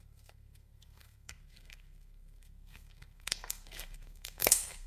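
Thick, glossy red slime being squeezed and stretched by hand, making small sticky clicks and pops that grow busier about three and a half seconds in, with the loudest pop near the end.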